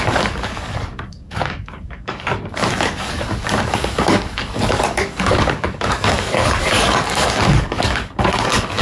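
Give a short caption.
Plastic ration packaging crinkling and rustling in the hands, with scattered small crackles, as a meal pouch is slid into a flameless ration heater bag.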